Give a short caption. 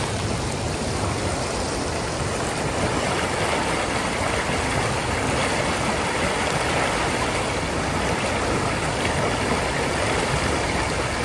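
River water rushing steadily past the bank.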